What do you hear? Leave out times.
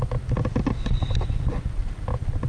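Spinning reel being cranked to retrieve a lure.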